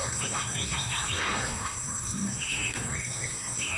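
Field ambience of insects in a steady high drone, with short bird chirps scattered through it and a sharp click about three seconds in.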